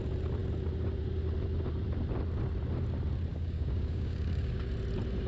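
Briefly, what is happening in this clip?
Harley-Davidson Road King's V-twin engine running steadily at highway cruising speed, a low drone with a steady hum above it, mixed with road and wind noise.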